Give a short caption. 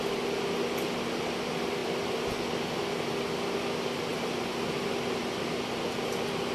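Refrigeration evaporator fans of a chilled cutting room running steadily: an even whirring hiss with a low, steady hum.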